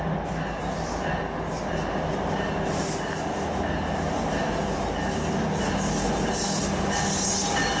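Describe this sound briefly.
Diesel freight locomotives approach and pass close by with their engines running.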